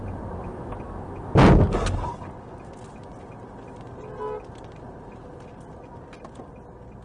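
A dashcam car's steady road noise with one loud, sharp bang about one and a half seconds in. A brief pitched tone follows a little past halfway, and the sound cuts off just before the end.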